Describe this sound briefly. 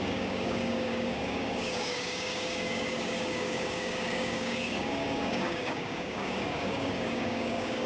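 Ponsse Ergo forestry harvester running, its diesel engine and hydraulics giving a steady hum with a whine that wavers in pitch as the harvester head works a felled log.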